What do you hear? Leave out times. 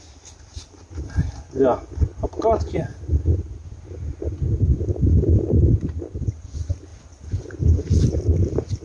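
Petrol poured from a plastic canister into a generator's fuel tank, glugging in uneven bursts, with clicks and knocks from handling the canister.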